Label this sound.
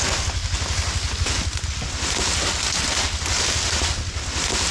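rustling foliage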